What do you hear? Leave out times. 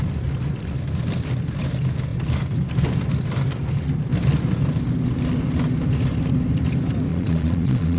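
Engine and road noise of a moving vehicle, heard from inside the cabin: a steady low drone with occasional rattles and knocks.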